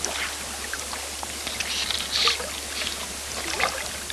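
Steady hiss and low hum of an old VHS tape recording, with a few faint, soft swishes.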